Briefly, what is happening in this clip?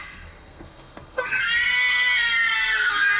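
Domestic cat meowing.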